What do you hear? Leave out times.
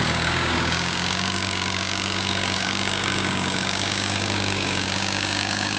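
Longtail (shrimp-tail) boat engine running steadily while driving a barge under way.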